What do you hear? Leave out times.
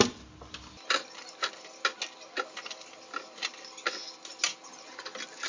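A string of light clicks and knocks.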